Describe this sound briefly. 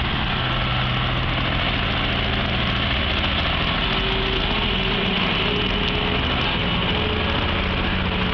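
Class 66 diesel locomotive's EMD two-stroke V12 thrashing under power as it hauls a coal train past.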